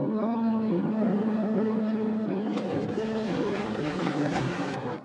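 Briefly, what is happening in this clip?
Motorboat engine running at a steady speed.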